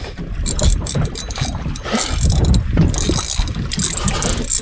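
Spinning reel being cranked to bring in a hooked fish on a bent rod, its gears clicking under load.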